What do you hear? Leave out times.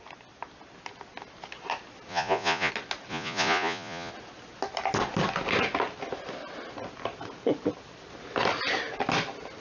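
Sharp plastic clicks, snaps and knocks as the hose and plastic housing of a Shark WandVac power nozzle are handled and prised apart, with rustling in between.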